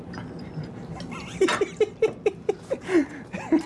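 Whiskey glugging out of a bottle as it is poured into a cup: a quick run of about ten gurgling pulses, roughly four a second, starting about one and a half seconds in.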